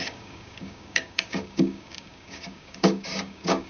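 Thin drill bit in a small hand drill twisted by hand into a guitar fretboard, scraping against the wood in a few short strokes, in two groups about a second apart.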